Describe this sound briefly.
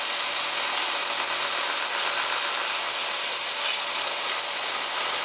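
CNC vertical milling machine cutting a metal aircraft door hinge part: the cutter running through the metal with a steady hissing machining noise that swells and eases a few times.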